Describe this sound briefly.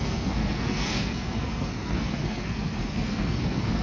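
Steady rushing road and wind noise with a low engine rumble, heard inside the cab of a vehicle driving at speed.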